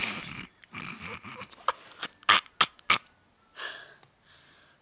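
Loud eating noises close to the microphone as a forkful of chili cheese fries goes into the mouth. A long noisy rush at the start is followed by five sharp smacks, about three a second, between two and three seconds in.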